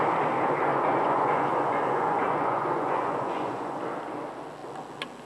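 Audience applause at the end of a lecture: a dense patter of many hands that starts loud and fades away over about five seconds.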